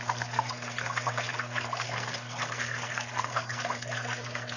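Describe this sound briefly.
Arno Lavete Intense Delicate 10 kg semiautomatic top-load washing machine agitating a duvet. Water sloshes and churns steadily in the tub over a constant motor hum.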